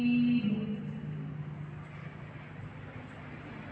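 A man reciting the Quran ends a long held note about half a second in. A pause for breath follows, filled only with the steady low noise of a crowded hall.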